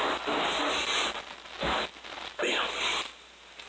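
Clothing rustling and swishing in several short rasps from fast arm strikes of a knife drill, with a soft thump about two seconds in.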